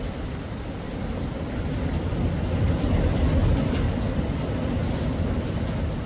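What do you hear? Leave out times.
Steady heavy rain.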